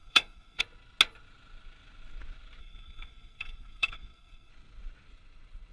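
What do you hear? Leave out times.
Steel hammer head striking the steel body of a Vogel & Noot plough.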